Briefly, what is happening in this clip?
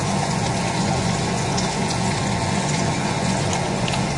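Hot oil sizzling steadily in a frying pan as flour-coated chicken pieces deep-fry, with faint crackles, over a steady low hum.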